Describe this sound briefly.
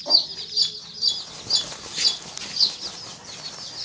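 A brood of young chicks peeping constantly in a dense, high-pitched chorus, with the mother hen giving short clucks here and there as the chicks crowd under her.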